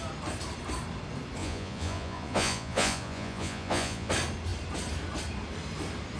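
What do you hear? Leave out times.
A container freight train rolling past. Its wheels click over the rail joints in a steady run of paired clicks over a low rumble, with a couple of faint, brief wheel squeals.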